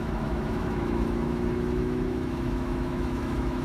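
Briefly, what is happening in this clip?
Car engine heard from inside the cabin while lapping a race circuit, its note rising as it accelerates and dropping off several times on lifts and braking, over steady road and wind noise.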